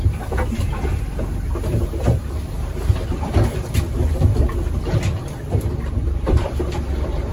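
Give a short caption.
Steady low rumble of wind and sea around a small open boat, broken by a few sharp knocks as a herring net and its marker buoy are handled over the stern.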